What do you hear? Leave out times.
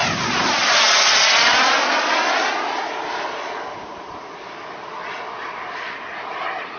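Model turbine jet engine of a radio-controlled BAE T-45 Goshawk in flight.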